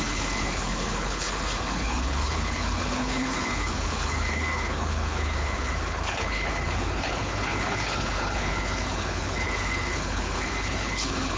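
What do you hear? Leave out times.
Heavy earthmoving machinery, diesel engines running under load, with a reversing alarm beeping at a steady pace and occasional sharp metallic clanks.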